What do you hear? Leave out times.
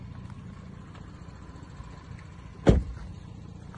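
Audi SQ5's 3.0 TFSI V6 petrol engine idling steadily.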